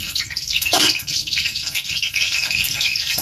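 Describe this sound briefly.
Metal ladle and spoon clinking and scraping against aluminium cooking pots, over the crackle of a wood fire.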